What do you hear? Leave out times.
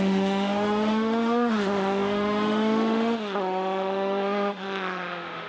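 DAREN MK3 Cosworth sports prototype running flat out up a hill climb, its engine revving hard and rising in pitch through each gear.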